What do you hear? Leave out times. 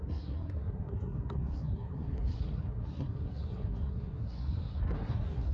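Wild birds chirping repeatedly over a steady low outdoor rumble.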